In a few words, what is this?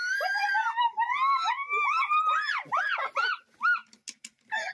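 scream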